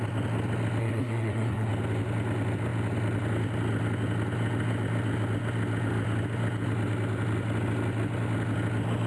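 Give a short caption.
Freshly rebuilt two-stroke engine of a Polaris TX-L snowmobile idling steadily at about 1,500 rpm.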